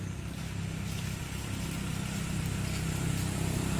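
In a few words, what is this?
vehicle engine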